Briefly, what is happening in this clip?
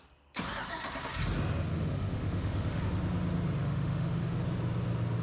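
The LS V8 engine of a swapped pickup is started.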